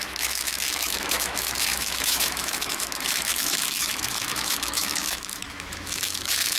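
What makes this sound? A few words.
plastic bag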